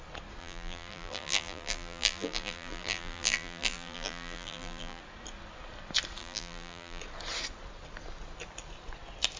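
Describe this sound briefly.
A person eating close to the microphone: biting and chewing soft food.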